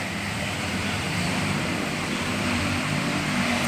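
Steady low mechanical hum over a wash of background noise.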